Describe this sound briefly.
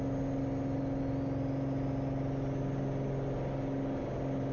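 Cirrus SR20's piston engine and propeller coming up to full takeoff power.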